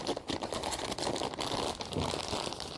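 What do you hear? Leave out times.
Clear plastic parts bag crinkling and crackling in the hands as it is pulled open and handled.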